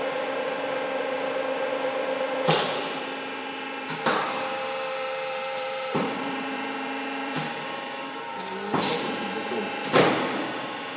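Ragache New Tube CP 70 roll bender's electric drive running with a steady hum. It is switched about six times, each switch a sharp click followed by a change in the tone of the hum.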